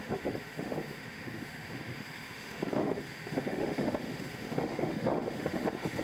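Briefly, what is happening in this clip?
JCB skid steer loader's engine running and repeatedly revving up and down as the machine manoeuvres, with its reverse alarm beeping in short evenly spaced pulses while it backs up.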